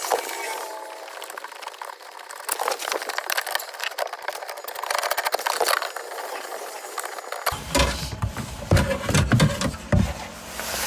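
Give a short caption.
Sped-up sound of a ratchet and socket working the gateway module's 10 mm bolts and its plug-in harnesses: a fast, raised-pitch run of clicks, rattles and small metallic clatter.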